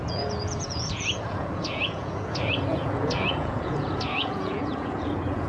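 A bird calling: a quick high twitter, then a series of five or so sharp whistles that each sweep steeply down in pitch, about one every three-quarters of a second, over a steady outdoor background hiss.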